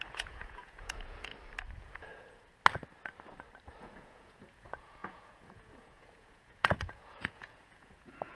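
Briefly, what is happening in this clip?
Scattered knocks and clunks in a small boat on a lake.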